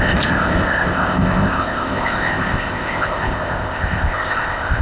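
A large flock of Canada geese honking, many calls overlapping without a break. A short click comes about half a second in, and a low thump near the end.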